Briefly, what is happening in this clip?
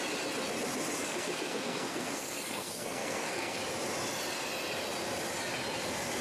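Double-stack intermodal container cars of a freight train rolling past close by: a steady, loud rumble of steel wheels on rail, with faint wheel squeal and a few brief knocks.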